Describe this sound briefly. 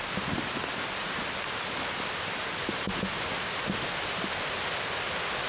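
Steady rain falling on the surrounding foliage, an even hiss with scattered drops tapping close by and a few sharper knocks.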